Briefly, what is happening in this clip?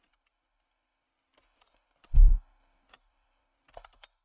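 Computer keyboard being typed on in short scattered bursts of key clicks.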